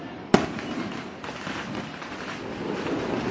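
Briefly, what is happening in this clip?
Fireworks going off.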